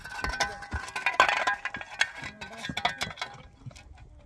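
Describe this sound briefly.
A metal shovel scraping and clinking against stony soil and a metal basin.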